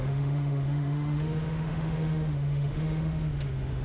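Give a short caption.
Vaz 2105's four-cylinder engine under hard driving, its pitch climbing under acceleration and dropping back again and again as it shifts gears and lifts off, over steady tyre and road noise.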